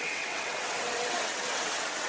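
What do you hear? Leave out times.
Steady rushing water noise of an indoor swimming pool, even and unbroken, with a few faint higher tones over it.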